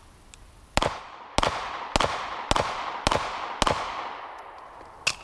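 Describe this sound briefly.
Beretta 92F 9mm pistol fired in rapid fire.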